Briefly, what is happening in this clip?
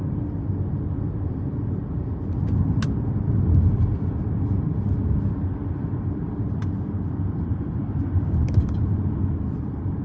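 A car being driven: a steady low rumble of road and engine noise.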